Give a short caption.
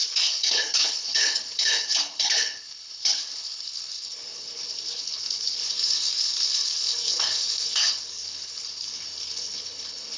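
A spatula scrapes and stirs shallots, tomato, fenugreek leaves and dried red chillies frying in oil in a stainless steel pan.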